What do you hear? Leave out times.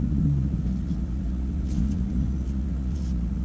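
2019 Ram Power Wagon's 6.4-litre HEMI V8 running low and steady as the truck crawls down a rocky trail.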